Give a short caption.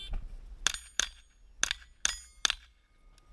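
Tippmann Arms M4-22 semi-automatic .22 LR rifle firing dozens of sharp shots in quick strings, several hits on steel plates answered by a short metallic ring.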